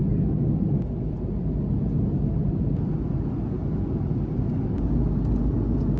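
Jet airliner cabin noise in flight: the steady low rumble of engines and airflow heard from inside the cabin.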